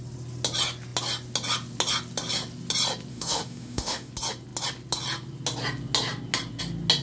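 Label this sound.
stirring spoon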